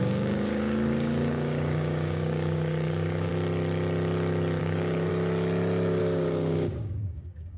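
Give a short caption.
Big-block V8 of a vintage pickup revved hard during a burnout, its rear tire spinning in place.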